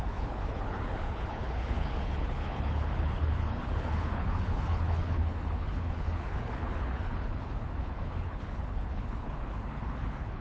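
Outdoor city street ambience: a steady low rumble with a rushing noise that swells and fades in the middle.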